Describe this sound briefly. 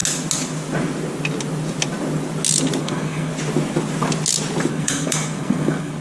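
Torque wrench ratchet clicking in short irregular runs as the camshaft carrier bolts are tightened down, over a faint steady hum.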